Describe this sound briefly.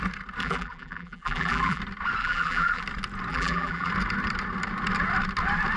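Radio-controlled truck's motor and drivetrain running hard, its whine rising and falling in pitch with the throttle, mixed with rattling, jolts and water splashing as it drives through a shallow creek.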